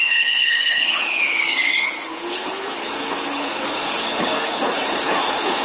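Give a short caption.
New York City Subway train running past a station platform with a steady rumble of wheels on rail.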